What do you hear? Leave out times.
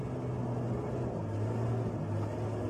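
Dump truck's diesel engine running under load as the truck drives through deep mud.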